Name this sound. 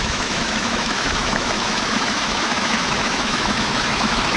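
river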